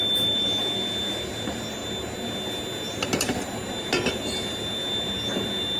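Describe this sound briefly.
A steady high-pitched whine runs throughout over a workshop din.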